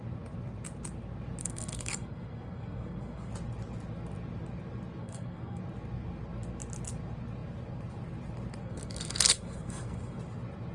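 Fingers working a tiny plastic doll and its small parts: scattered light clicks and crinkles, with a short louder rustle about one and a half seconds in and a louder one near nine and a half seconds in, over a steady low hum.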